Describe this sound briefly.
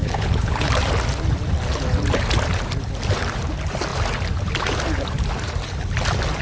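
Field sound over open water: a steady low rumble with scattered short knocks and splashes as fishermen work bamboo poles from a wooden dugout canoe.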